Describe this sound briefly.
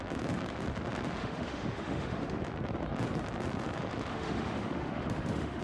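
A continuous fireworks barrage: many bursts and crackles overlapping into one dense, steady noise, with wind buffeting the microphone.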